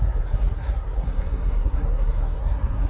all the mornings of the ... - mar 9 2013 sat
Maribor, Slovenia, 9 March